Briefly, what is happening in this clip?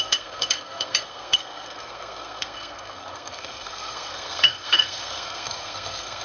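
A metal spoon stirring and scraping in a stainless steel pot, with many sharp clicks against the pot, over oil and tomato paste frying.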